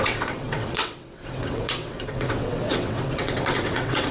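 Irregular clicks and light knocks as a metal pop-up toaster and a screwdriver are handled, the sharpest click about a second in and a quick cluster near the end.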